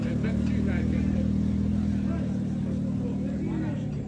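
A car driving slowly past, its engine a steady low hum that drops away near the end, with voices in the background.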